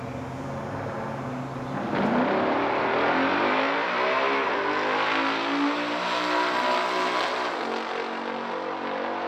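Two big-block V8 drag cars, a Chevrolet Corvette L88 427 and a Dodge Coronet R/T 426 Hemi, both with three-speed automatics. They idle at the start line, then launch at full throttle about one and a half seconds in, and the engine notes climb in pitch through the gears. The sound thins out near the end as the cars pull away down the track.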